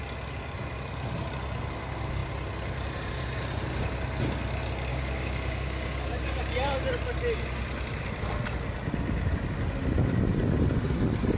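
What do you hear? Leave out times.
A vehicle engine idling steadily, a low even hum under street noise.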